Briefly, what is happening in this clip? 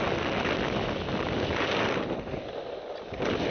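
Wind buffeting the camera microphone and skis hissing over packed snow during a downhill ski run. The rushing noise rises and falls in surges.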